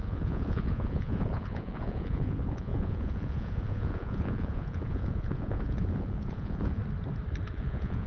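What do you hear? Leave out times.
Wind buffeting the microphone: a steady, loud low rumble with faint scattered clicks.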